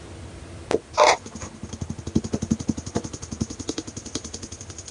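Flour being sifted through a handheld mesh strainer into a plastic bowl. There are a couple of light knocks at the start, with one louder knock about a second in, then a fast run of faint, even taps as the strainer is tapped to shake the flour through, fading toward the end.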